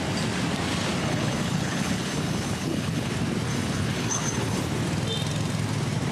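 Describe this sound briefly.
Steady street traffic noise, with vehicles running and passing and voices in the background.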